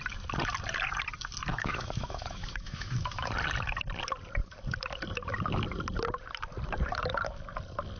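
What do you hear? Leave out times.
Underwater water noise on a camera mounted to a speargun.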